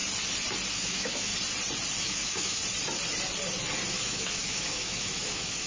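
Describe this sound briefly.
Potato sticks and cauliflower frying in oil in a pan, sizzling steadily, while a wooden spatula stirs them with occasional scraping knocks against the pan.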